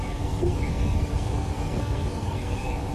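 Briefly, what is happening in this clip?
Wild birds chirping and calling many times.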